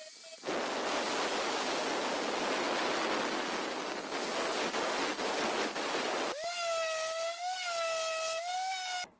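Angle grinder with an abrasive disc grinding a wood molding profile: a loud, harsh hiss of abrasive on wood, with the motor's whine heard alone briefly at the start and again for the last few seconds, wavering slightly in pitch. It cuts off suddenly near the end.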